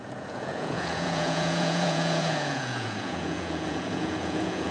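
Countertop blender motor running, puréeing a jug of thick chicken and oat soup until smooth. The motor's pitch drops about halfway through as it works the mixture.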